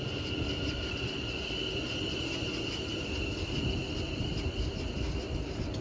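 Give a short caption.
West Midlands Railway Class 730 Aventra electric multiple unit rolling along the platform.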